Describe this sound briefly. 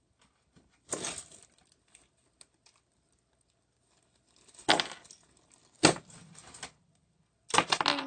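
A zip-lock plastic bag of small metal items being handled: the plastic crinkles and the metal pieces clink in several short bursts.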